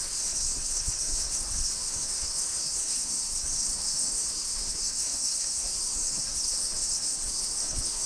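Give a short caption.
A chorus of cicadas shrilling steadily without a break.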